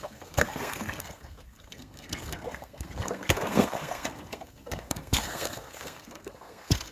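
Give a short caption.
Thin skim ice on open water being broken up: irregular sharp cracks and knocks of breaking ice, with splashing and sloshing water throughout and a few louder cracks along the way.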